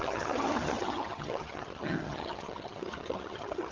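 River water lapping along the bank, a steady splashing noise, with two low thumps: one at the start and one about two seconds in.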